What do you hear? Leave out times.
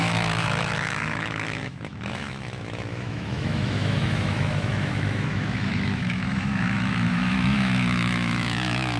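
Quad ATV engines revving hard at full throttle as they climb a steep dirt hill.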